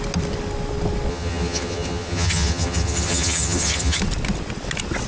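Scattered clicks, taps and rattling of a sand bass being handled and unhooked from a lure at the side of a kayak, with a denser crinkling rattle around three and a half seconds in.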